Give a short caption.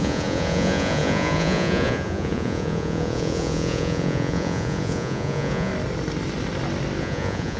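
Steady drone of a cargo ship's engine.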